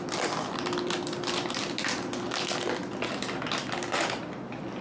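Foil wrapper of an Instax Wide film pack crinkling as it is opened and the black film cartridge is slid out, a quick run of crackles that dies down about four seconds in.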